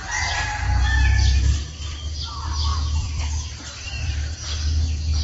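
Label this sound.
fowl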